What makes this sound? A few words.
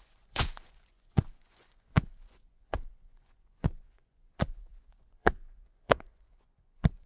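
footsteps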